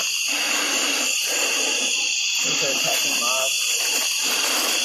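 Steady chorus of insects chirring in the grass, with a faint short wavering call about three seconds in.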